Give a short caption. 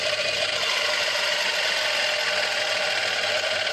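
A high-speed train of 3D-printed plastic gears in a fluid-filled housing, driven by a motor, making a loud whirring rattle with whines that slowly fall in pitch. Some gears have already lost teeth.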